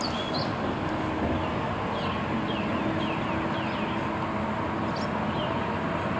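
Small birds chirping in short, falling notes again and again over a steady low hum, with one sharp click at the very start.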